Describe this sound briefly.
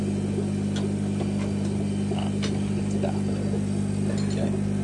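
Steady low hum of the fish room's air pump, which drives the tanks' sponge filters, with a few faint ticks over it.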